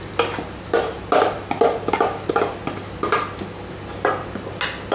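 A spoon knocking against kitchenware in an irregular run of sharp clinks, about two or three a second, starting about half a second in, as sticky sesame and chia seed cracker mixture is dolloped out.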